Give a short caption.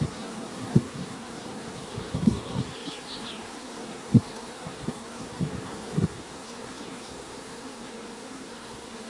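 A swarm of honeybees buzzing: a steady hum of many bees in flight.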